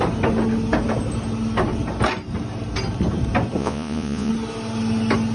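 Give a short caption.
Fishing boat's engine running with a steady hum, overlaid by frequent irregular knocks and clatter.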